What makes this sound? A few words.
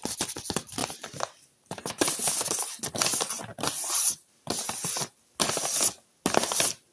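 paper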